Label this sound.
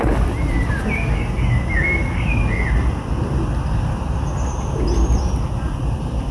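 bird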